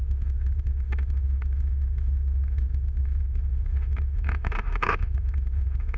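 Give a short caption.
Steady low rumble of a car driving at a constant pace, heard inside the cabin.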